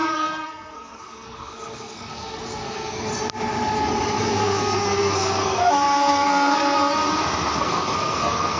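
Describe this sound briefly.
WAP-7 electric locomotive's horn sounding repeatedly as the train comes through at speed.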